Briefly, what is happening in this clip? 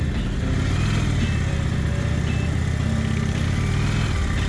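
Touring motorcycle engine running at road speed, heard from the rider's seat, its note shifting up and down a few times with the throttle over steady wind and road noise.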